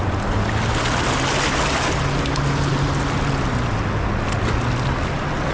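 Floodwater rushing and churning below a spillway, a steady wash of water noise. A low hum comes in near the start and fades out about four and a half seconds in, with a couple of faint clicks.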